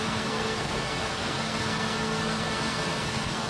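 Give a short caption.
Waterfall cascading over rocks: a steady, even rush of falling water, with faint sustained tones that fade in and out underneath.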